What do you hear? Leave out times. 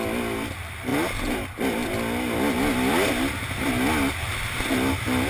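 Dirt bike engine revving up and down as it is ridden along a rough trail, heard from the rider's helmet.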